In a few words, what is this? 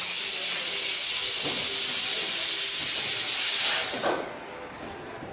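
hiss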